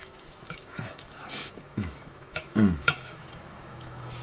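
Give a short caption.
Metal fork clinking and scraping on a dinner plate, with a few sharp clinks and some short low thuds.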